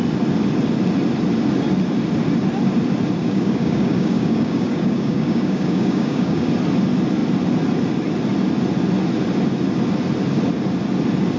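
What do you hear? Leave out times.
Boeing 757's twin jet engines at takeoff thrust, heard inside the cabin over the wing.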